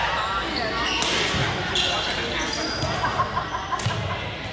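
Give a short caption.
Badminton rackets striking shuttlecocks in scattered sharp hits, sneakers squeaking briefly on a hardwood gym floor, and players' voices, all echoing in a large hall.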